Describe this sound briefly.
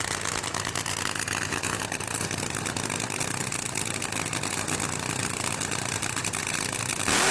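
Supercharged nitro-burning funny car engine running steadily at low speed.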